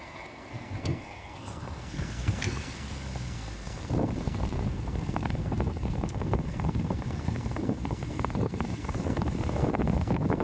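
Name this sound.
wind noise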